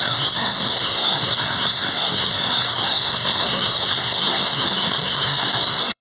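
Heavy rain falling on a car's roof and windshield, heard from inside the cabin along with the car's running noise: a steady hiss that cuts off suddenly about six seconds in.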